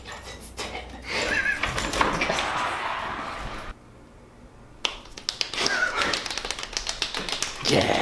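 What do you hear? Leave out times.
A dog whining and yipping in short gliding cries, several times, mixed with clicks of a key in a door lock and the door being opened.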